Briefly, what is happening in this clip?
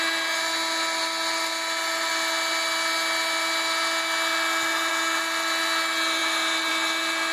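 Construction heat gun running steadily with a constant whining tone while it heats heat-shrink tubing to shrink it onto a ski pole.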